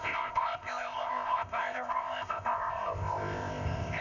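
A man shouting through a megaphone, loud, high-pitched and hard to make out, over street traffic; a low vehicle engine hum swells near the end.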